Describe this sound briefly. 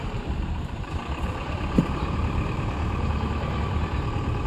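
Truck engines running steadily.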